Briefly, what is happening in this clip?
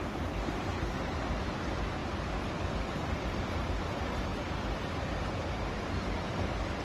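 Fast mountain river running over a rocky, stony bed: a steady, even rush of water.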